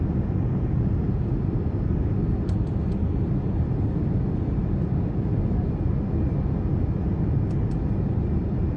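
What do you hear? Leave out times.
Steady engine and rushing-air noise of a Boeing 787-9 Dreamliner heard inside the passenger cabin as the airliner climbs after takeoff. It is a constant low-pitched rumble, with a few faint ticks.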